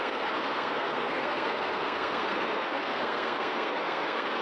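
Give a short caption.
Steady rushing airflow over a Cularis RC glider's onboard camera microphone in flight, with a faint steady hum underneath.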